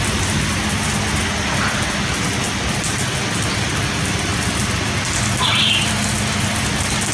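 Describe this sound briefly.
Garden hose nozzle spraying a strong jet of water onto a tiled floor, a steady hiss and patter of spray hitting the wet tiles.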